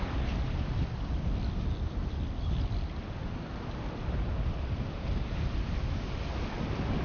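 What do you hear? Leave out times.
Sea waves washing and surging against rocks.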